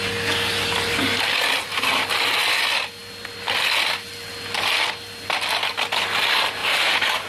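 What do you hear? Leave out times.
Numatic Henry vacuum cleaner running with a steady whine.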